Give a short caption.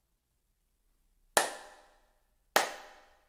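One person clapping their hands, four single claps.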